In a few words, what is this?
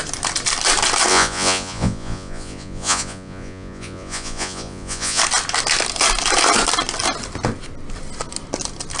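card pack wrapper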